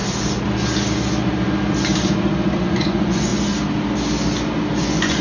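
Aerosol spray can of Plasti Dip rubber coating hissing in short bursts: about six sprays, each under a second long, with brief pauses between them.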